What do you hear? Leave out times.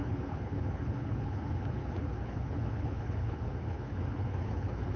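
Low steady rumble inside the rear car of an Amtrak Superliner train as it slows almost to a stop.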